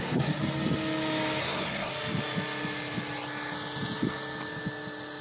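Electric Align T-Rex 600 radio-controlled helicopter in flight: a steady high motor whine over a low rotor hum. It swells slightly about two seconds in, then fades as the helicopter flies off.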